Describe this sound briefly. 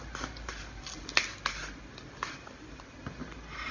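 Scattered small clicks and taps of handling at a table.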